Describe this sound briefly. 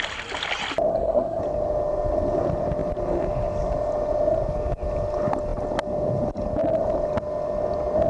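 Underwater sound picked up by a diving camera: a low rumble with a steady humming tone.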